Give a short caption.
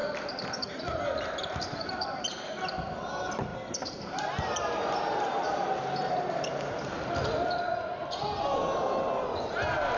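Basketball game sound in a gym: a ball bouncing on the hardwood floor amid continuous crowd chatter and shouting voices, echoing in a large hall.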